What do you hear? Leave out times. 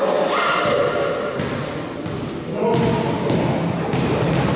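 Volleyball players' voices calling out, echoing in a sports hall, with repeated thuds on the court floor.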